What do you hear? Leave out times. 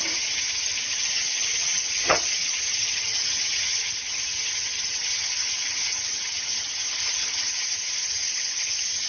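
Whole masala-coated fish shallow-frying in hot oil on a flat tawa, a steady sizzle.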